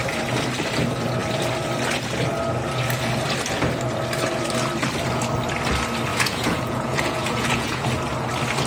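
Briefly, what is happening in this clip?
Electrolux top-load washing machine filling with water to a higher level over a full load of clothes.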